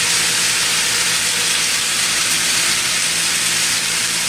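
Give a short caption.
New York strip steaks sizzling in a hot pan with collard greens, a steady frying hiss.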